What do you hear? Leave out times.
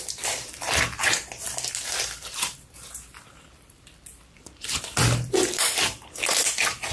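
A large mass of glossy glitter slime being kneaded, squeezed and stretched by hand.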